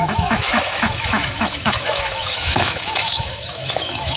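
Short, repeated animal calls with scattered clicks, and one sharp knock a little past the middle.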